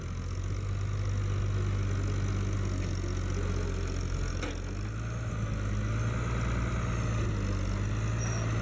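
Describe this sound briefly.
Case IH 1056 XL's six-cylinder diesel engine working under load, pulling a four-furrow reversible plough through the soil.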